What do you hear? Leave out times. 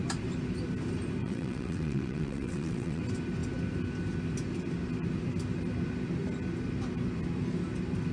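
Steady cabin hum inside a Boeing 737-800, a low drone with one steady low tone and fainter high tones over it, with scattered faint clicks.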